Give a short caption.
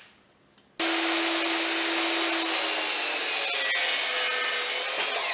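Knocks and clunks of a wooden board being handled on a saw table.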